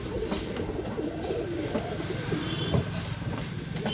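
A loft of domestic pigeons cooing, with many overlapping low warbling calls. There is one sharp knock about three seconds in.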